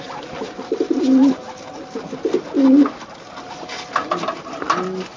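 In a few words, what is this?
animal calls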